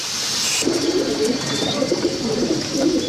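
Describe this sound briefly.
Domestic pigeons cooing in a loft under a steady high hiss.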